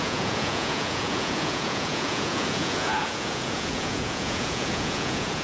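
Whitewater of a river cascade rushing steadily down a granite chute into a pool, a loud, even rush of falling water with no distinct splash standing out.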